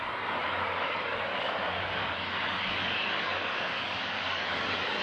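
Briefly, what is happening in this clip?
Canadair CL-415 water bombers' twin turboprop engines droning loudly as the aircraft fly low overhead.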